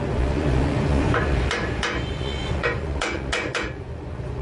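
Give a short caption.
Metal lathe with a truck clutch flywheel mounted, running with a steady hum.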